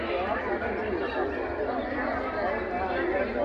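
Several people talking at once, a mix of overlapping voices with no single clear speaker.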